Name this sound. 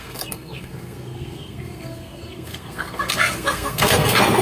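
scooter engine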